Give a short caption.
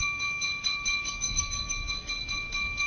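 A bakso street vendor's ting-ting signal, a spoon tapped rapidly on a bowl.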